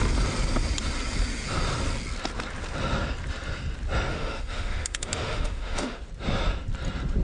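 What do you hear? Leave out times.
Wind rushing over an action-camera microphone and a mountain bike's tyres rolling over a dirt trail, with a steady rumble.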